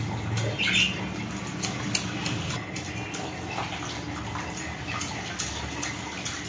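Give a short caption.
Fine water spray hissing down onto a wire budgie cage, with many scattered sharp ticks of drops striking the cage and tray.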